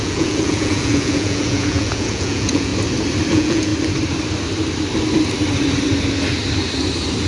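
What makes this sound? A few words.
train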